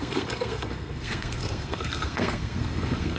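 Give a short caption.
Scattered knocks and rustles as a potted plant's root ball is handled and loose soil crumbles off it.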